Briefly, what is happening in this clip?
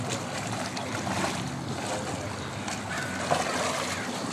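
Water splashing and churning from a swimmer doing combat sidestroke: arm pulls and scissor kicks stirring the surface, with irregular splashes on top of a steady wash.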